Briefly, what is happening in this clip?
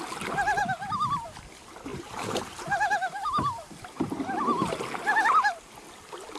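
Common loon calling.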